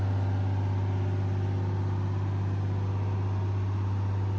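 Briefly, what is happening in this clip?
Diesel engine of a 125B tracked excavator running steadily under load while it digs with its bucket, a constant low drone.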